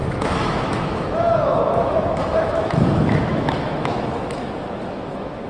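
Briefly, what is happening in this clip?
Badminton rally: racket strings striking the shuttlecock in a quick exchange of sharp hits, with shoes squeaking on the court mat.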